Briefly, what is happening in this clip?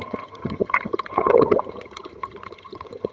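Underwater sound picked up by a Garmin VIRB action camera held below the surface: a muffled, steady hum with many scattered clicks and pops.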